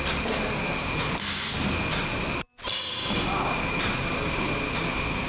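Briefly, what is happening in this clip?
Ultrasonic edge sealing and cutting machine running with a steady high whine over a mechanical noise bed.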